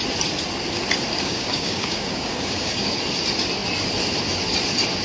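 Egg-tray packing line running: a steady hissing mechanical noise from the conveyor belts and machinery, with a few sharp clicks, one about half a second in and a couple near the end.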